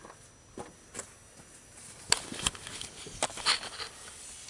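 A handful of short, sharp clicks and knocks at uneven intervals, from hands handling tools and parts at a spark plug hole on the engine.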